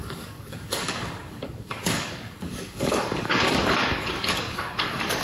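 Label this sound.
knocks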